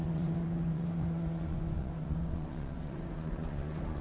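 A boat's engine droning at a steady pitch, fading away near the end, with wind rumbling on the microphone.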